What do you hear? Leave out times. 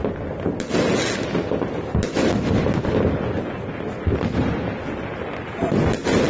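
Aerial fireworks going off in quick succession: a continuous barrage of bangs and booms with crackling.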